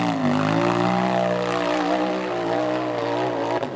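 Off-road race buggy's engine running hard at high revs as it climbs a dirt hill. Its pitch dips briefly about half a second in, then holds steady, and it stops abruptly near the end.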